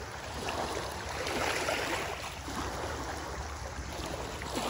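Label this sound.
lapping waves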